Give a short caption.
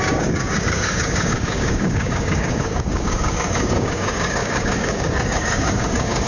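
Diesel-hauled passenger train running, with a steady loud rumble of wheels on rail.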